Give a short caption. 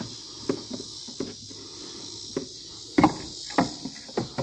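Scattered knocks, clicks and rubbing as a clear braided vinyl hose is handled and pulled against a wooden cabinet, over a steady high hiss.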